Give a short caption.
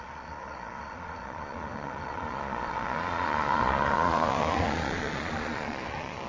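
A steady chorus of crickets or other night insects, pulsing in several high tones.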